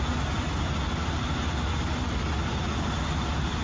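Steady low rumble with a hiss over it, continuous and unchanging.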